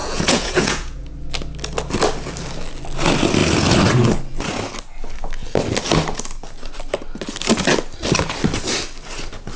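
Cardboard shipping box being opened and unpacked by hand: packing tape and packing material tearing, crinkling and rustling, with many sharp clicks and knocks.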